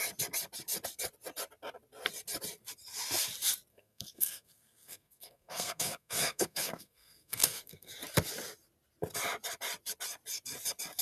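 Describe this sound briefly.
Black felt-tip marker rubbing on paper as it fills in a drawing: rapid back-and-forth strokes in bursts, with short pauses between them.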